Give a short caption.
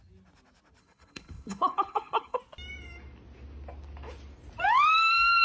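Domestic cat meowing.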